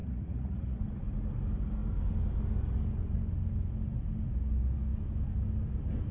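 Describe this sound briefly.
Construction-site machinery running: a steady engine hum over a heavy low rumble.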